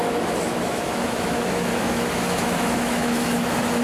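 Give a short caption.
A double-headed pair of JR EF64 1000-series electric locomotives pulling a freight train away from a stop.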